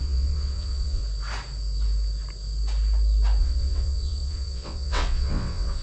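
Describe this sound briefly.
A steady high-pitched insect trill.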